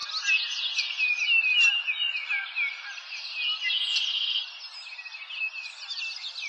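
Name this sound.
chirping chorus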